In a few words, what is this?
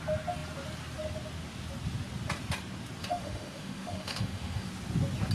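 steel tray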